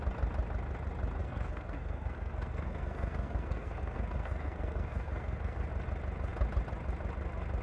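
Old tractor engine running steadily with a low rumble as it pulls a mounted plough through grass turf.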